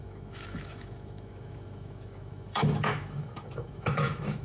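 A tablespoon of oat flour tipped into a plastic food processor bowl of chopped peas: a soft rustle about half a second in, then a few sharp knocks of the spoon against the bowl around three and four seconds in.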